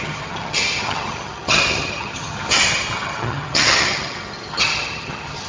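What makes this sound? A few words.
percussive hits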